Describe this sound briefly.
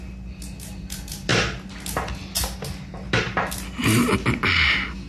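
Irregular clicks and knocks of objects being handled.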